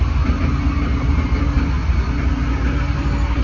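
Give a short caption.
Diesel engine of a truck-mounted crane running close by as a steady low rumble, its tone shifting a little, over passing road traffic.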